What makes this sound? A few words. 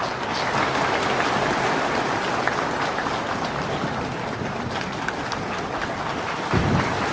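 applause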